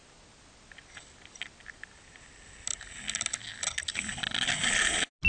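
Clicking and crunching picked up by an underwater camera on a fishing line. It starts as faint scattered clicks and builds over the last few seconds into a dense crackle as a fish attacks and mouths the chicken-offal bait. It cuts off abruptly near the end and gives way to a loud low rumble.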